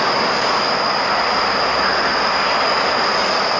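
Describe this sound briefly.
Steady rushing background noise with a constant high-pitched whine running through it.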